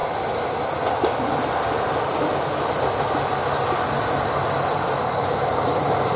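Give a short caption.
Akechi Railway single-car diesel railcar approaching, its engine and running gear slowly growing louder. A continuous high buzz of insects runs underneath.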